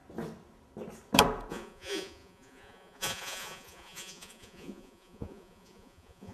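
Plastic candy-bar wrappers rustling and crinkling as a pile of Snickers bars is handled, with a sharp knock about a second in, the loudest sound, and a longer rustle about three seconds in.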